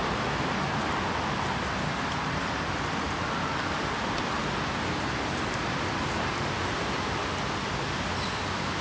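Steady outdoor background noise, an even hiss with no clear single source, with a few faint clicks near the end.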